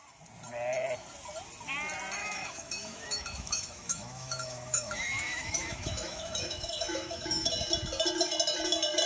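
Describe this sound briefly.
Sheep bleating.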